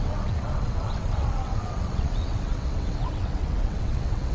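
Open hillside ambience: light wind in the trees, a steady high chirring of crickets, and faint, far-off calls of "ho, ho, ho" about one and a half seconds in.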